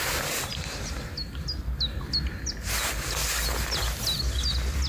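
A small bird chirping repeatedly, short high notes that drop in pitch, in two runs of four or five chirps. Bursts of rustling noise come at the start and about two and a half seconds in, over a steady low rumble.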